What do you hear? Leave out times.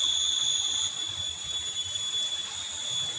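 Steady chorus of insects: several shrill high-pitched tones held together without pause.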